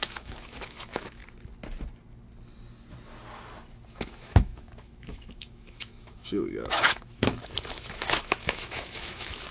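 Cardboard trading-card boxes handled and shuffled on a tabletop mat, with scattered knocks and one sharp knock about four and a half seconds in. In the last three seconds the box's plastic wrapper crinkles and tears as it is being opened.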